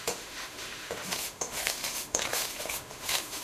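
Raw pork mince with grated onion and egg white being mixed in a stainless steel bowl, with a spoon and then by hand: a run of short, irregular mushy strokes, a couple a second.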